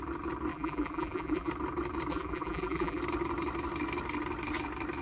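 Bedini-style pulse motor running: the spinning magnet rotor and pulsed drive coil give a steady, low whirring hum with a fine rapid flutter.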